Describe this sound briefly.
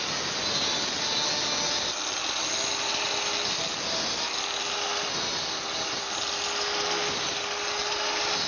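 Handheld electric angle grinder grinding a welded steel scrap-metal sculpture.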